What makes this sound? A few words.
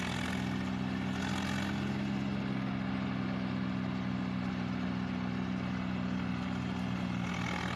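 tractor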